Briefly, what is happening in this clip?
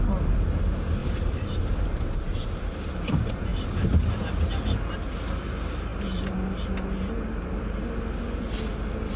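Car interior noise while driving on a wet city street: a steady low rumble of engine and tyres with scattered light clicks.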